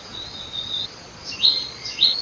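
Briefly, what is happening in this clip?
Yellow-billed babbler calling: short, high notes that slide downward, given in scattered groups.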